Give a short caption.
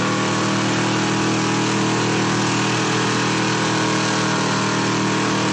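A 1984 Chevy K1500 pickup's engine running loud and steady, its revs held nearly constant.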